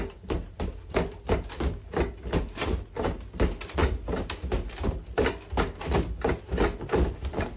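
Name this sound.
punching bag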